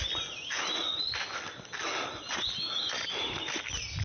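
Footsteps on a trail covered in dry leaves, a crunchy step about every half second or so. Faint high chirps recur over them.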